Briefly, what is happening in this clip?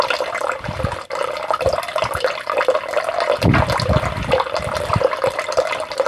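Running water trickling and burbling steadily, with a few low thumps.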